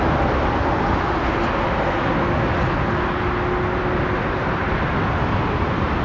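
Boeing 747-400F freighter on its landing rollout just after touchdown: steady, loud jet noise from its four turbofan engines, with a faint humming tone that fades out about halfway through.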